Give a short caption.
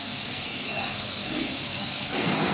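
PE pipe extrusion line running: the motors and pumps give a steady hum with a constant high tone and a hiss that swells at times.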